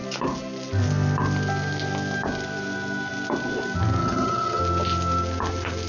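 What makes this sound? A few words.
frying pan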